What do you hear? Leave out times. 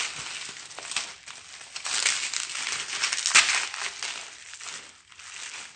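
Plastic bubble wrap crinkling and crackling in repeated swells as hands unwrap it, with a couple of sharp clicks along the way.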